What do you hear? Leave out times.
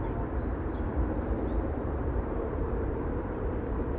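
Outdoor ambience: small birds chirping on and off over a steady low rumble.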